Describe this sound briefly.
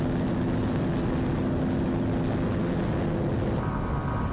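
Bajaj Pulsar RS200's single-cylinder engine held flat out at top speed, buried in loud wind rush on a helmet-mounted camera.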